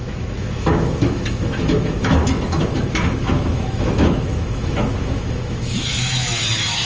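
Metal parts clunking and rattling as a steering column and pedal assembly are handled under a truck's dash. About six seconds in, a small cut-off tool begins grinding the sheet-metal firewall with a steady, high-pitched hiss.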